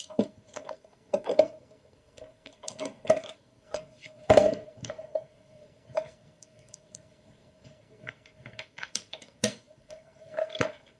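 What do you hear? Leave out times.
Irregular clicks, taps and scrapes of a screwdriver working the screws of a plastic wireless gamepad's shell as it is unscrewed and handled.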